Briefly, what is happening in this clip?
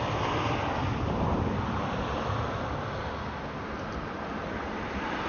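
Traffic on a road passing above the shoreline.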